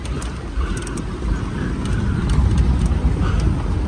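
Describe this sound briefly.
Jeep driving over a rough dirt track.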